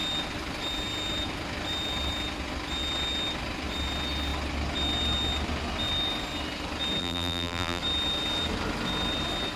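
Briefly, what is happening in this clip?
WL-UVL-700-S-1090 van wheelchair lift running as its platform extends from under the floor.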